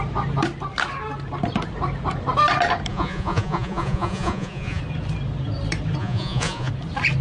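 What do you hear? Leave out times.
Chickens clucking, with a few sharp knocks and snaps as palmyra palm fruits are pulled and cut from their bunch.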